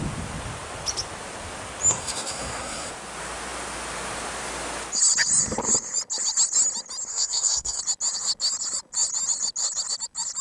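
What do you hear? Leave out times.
Great tit nestlings begging inside the nest box.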